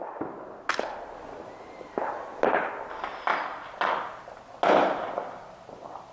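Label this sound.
fireworks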